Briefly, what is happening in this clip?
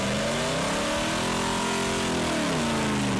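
Truck engine revving hard and held high during a burnout, with the rear tyres spinning and smoking on the pavement.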